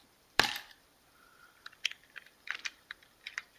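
Number 9 Torx screwdriver backing a small screw out of a handheld radio's plastic case. One sharp click comes a little under half a second in, then a run of small light clicks as the bit turns and the radio is handled.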